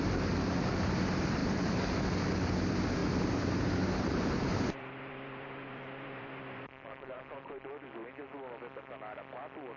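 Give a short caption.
Light aircraft engine and cabin noise heard through the headset intercom.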